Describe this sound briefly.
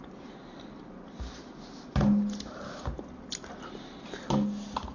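A phone and a sandwich handled on a desk.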